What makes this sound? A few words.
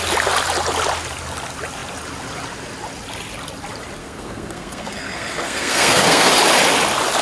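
waves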